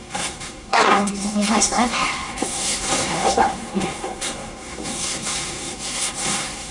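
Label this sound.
sanding block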